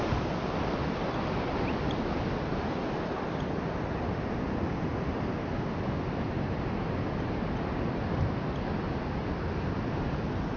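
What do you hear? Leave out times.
Sea surf breaking and washing in around the angler's legs: a steady, loud rush of waves, with some wind on the microphone.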